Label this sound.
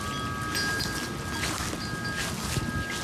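wind chime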